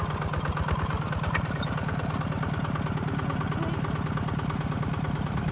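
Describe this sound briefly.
Two-wheel walking tractor's single-cylinder diesel engine running steadily under load as it pulls a plough through dry soil, with a fast, even chugging.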